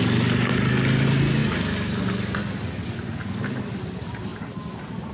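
A passing motor vehicle's engine, loudest at the start and fading away over about three seconds.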